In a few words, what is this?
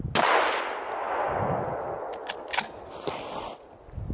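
rifle shot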